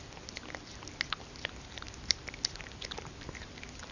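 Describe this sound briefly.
A tabby cat licking puree from a squeeze-tube cat treat: a quick, irregular run of small wet tongue clicks and smacks.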